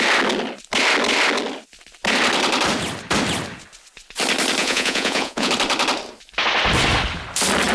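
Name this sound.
machine gun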